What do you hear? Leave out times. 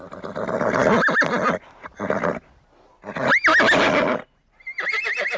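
Horses whinnying: about six separate calls, several carrying a high, quavering tone that rises and falls, with short gaps between them.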